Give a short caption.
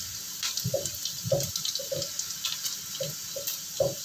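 Tempeh cubes and small anchovies frying in oil in a wok: a steady sizzle full of fine crackles. A wooden spatula knocks and scrapes against the pan at irregular intervals as it stirs.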